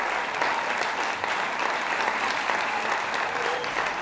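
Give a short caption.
Audience applauding, a steady dense patter of clapping.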